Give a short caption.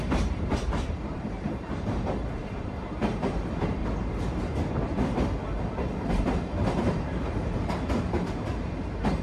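Sagano Romantic Train running along the track, heard from its open-air car: a steady rumble of wheels on rail, with repeated clickety-clack as the wheels cross the rail joints.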